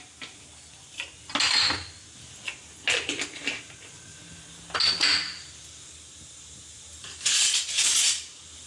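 A metal utensil clinking and scraping against an aluminium kadai in several separate sharp strikes with a metallic ring, and a longer rattling clatter near the end.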